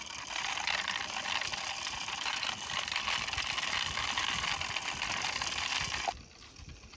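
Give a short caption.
A toy fire truck is being rolled by hand over rough stone and concrete, its wheels and running gear making a continuous grinding rattle.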